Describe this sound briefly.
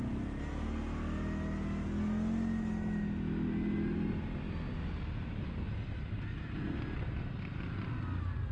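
ATV engine running under way, its note rising and falling several times as the throttle opens and closes.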